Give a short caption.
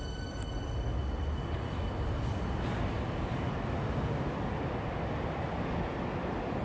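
Light-rail tram pulling away from an underground platform and running off into the tunnel: a steady rumble.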